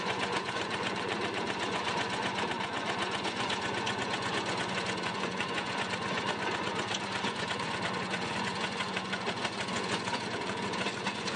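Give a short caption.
Railroad motorcar's small engine running steadily with a fast, even clatter, heard from inside the car's cab.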